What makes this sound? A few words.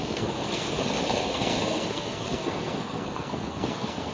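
sea waves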